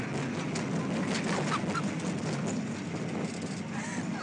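Kiddie roller coaster car running along its track: a steady loud rumble and rattle with scattered clicks, mixed with wind buffeting the microphone, and a few faint short rising squeaks.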